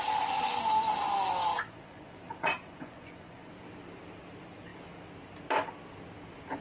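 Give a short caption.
Red wine pouring through a handheld wine aerator into a wine glass.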